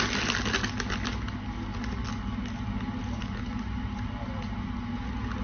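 Clear plastic bags crinkling and rustling as they are handled, busiest in the first second or so and then thinning to occasional light crackles over a steady low hum.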